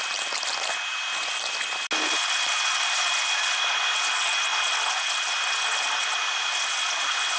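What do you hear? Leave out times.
JPT fiber laser engraving and cutting brass: a steady, crackling high hiss with a thin constant whine from the machine underneath, broken by brief pauses between passes.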